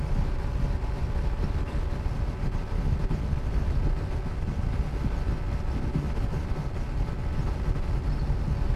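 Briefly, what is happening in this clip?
Honda SP 125's single-cylinder engine held flat out at top speed, a steady engine tone under heavy wind rumble on the microphone.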